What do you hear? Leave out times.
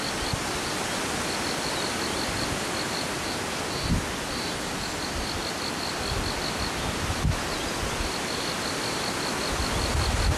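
Forest ambience under a steady hiss: an insect's fast, high, pulsed trill comes and goes in repeated bouts.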